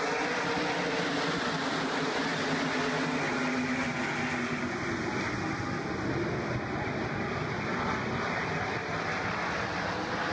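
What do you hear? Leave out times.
A field of winged dirt-track sprint cars racing past, their V8 engines making a dense, loud roar with no break.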